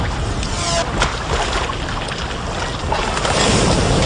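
Surf and churning sea water with a few sharp cracks of gunfire, the sharpest about a second in, then a louder rush of water as a burst of spray goes up near the end.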